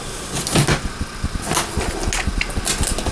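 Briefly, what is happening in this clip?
Kitchen knife and fingers working at the tape on a cardboard box: scattered sharp clicks and taps at irregular intervals, with a few short scratchy rasps of the blade on tape and card.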